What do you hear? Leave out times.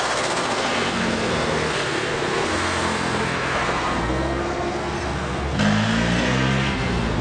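Car engines running as a slow line of vehicles creeps along, under a steady hiss of noise.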